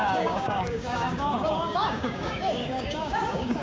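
Overlapping shouts and calls of dodgeball players and onlookers, several voices at a distance, none of them clearly worded.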